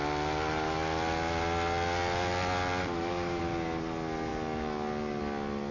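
Suzuki GSX single-cylinder motorcycle engine breathing through a short Proliner aftermarket exhaust, accelerating hard with its pitch climbing. It upshifts about three seconds in and again near the end. The rider finds the short exhaust makes the engine pull weakly and stutter ("brebet") at low revs.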